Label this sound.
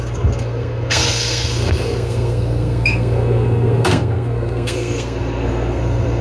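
train restroom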